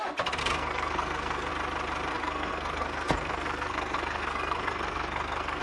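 Tractor engine starting and then idling steadily with a fast, even low chug. One short sharp click about three seconds in.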